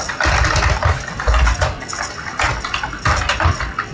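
Typing on a computer keyboard: irregular runs of sharp key clicks as a filename is deleted and typed again.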